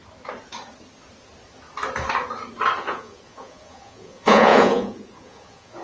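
Handling noises: scattered rustles and light knocks, with one sharp, loud knock a little past the middle, as things are picked up and set down while fitting a plastic pipe.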